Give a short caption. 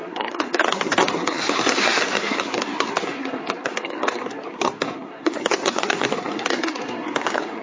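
Aerial fireworks display: many shells bursting in quick succession, a dense, unbroken crackling and popping.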